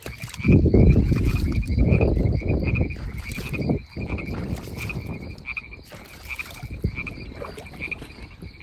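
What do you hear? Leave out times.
Frogs calling at night.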